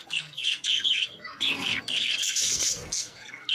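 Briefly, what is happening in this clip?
Budgerigars chattering and warbling almost without pause, a busy stream of high chirps, squeaks and squawks with only brief gaps. A few dull knocks come through among the calls.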